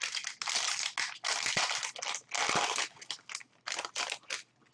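A shiny foil trading-card pack wrapper crinkling and tearing as it is ripped open by hand. It makes dense crackly rustling for about three seconds, then a few short crinkles.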